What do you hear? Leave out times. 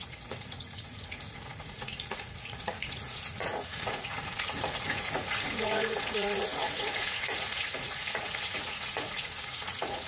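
Chopped garlic sizzling in hot oil in a wok, stirred with a metal ladle that scrapes and clicks against the pan.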